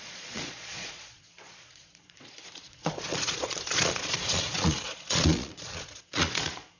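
Plastic bags crinkling as a hand shifts bagged food about, faint at first and louder from about two and a half seconds in, with the sharpest crackles near the end.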